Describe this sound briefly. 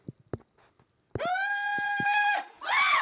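A few faint taps.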